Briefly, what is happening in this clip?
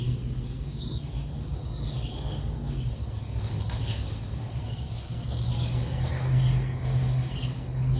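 Riverside ambience: a steady high chorus of small chirps.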